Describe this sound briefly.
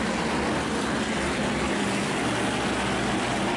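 A pack of NASCAR Whelen Modified race cars' V8 engines running at speed around the oval, heard as one loud, steady drone of many engines together.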